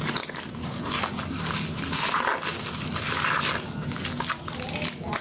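Hands squeezing and kneading thick soap lather and a soaked sponge in a metal bowl: a wet, crackling squelch of foam bubbles popping, with louder squishes near the middle.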